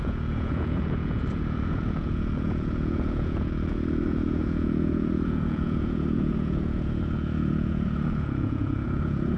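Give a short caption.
A dual-sport motorcycle's engine running steadily under way, heard from on the bike itself. The engine note shifts a little now and then, over the clatter of riding on a gravel road.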